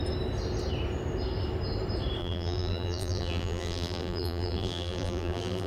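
A string of short, high chirps, some falling in pitch, sounding like bird calls. They carry over a steady hum and low rumble of station platform ambience.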